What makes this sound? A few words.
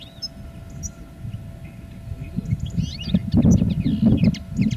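songbird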